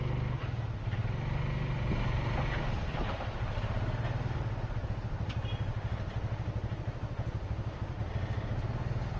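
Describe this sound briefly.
Motorcycle-with-sidecar engine running under way, hauling a load of sacks; the engine note rises and falls.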